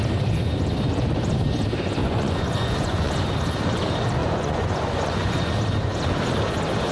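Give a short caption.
Mil Mi-28N attack helicopter running: steady rotor and twin turboshaft engine noise, with a faint, steady high turbine whine over it.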